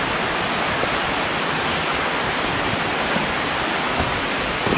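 Steady rushing of a small rocky creek's running water, with a few faint footstep ticks and a short louder scuff near the end.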